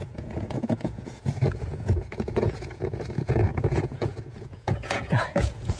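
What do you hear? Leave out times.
Hands tucking a thin electrical cable into plastic dashboard and footwell trim: irregular clicks, taps and rustles of wire and fingers against the plastic.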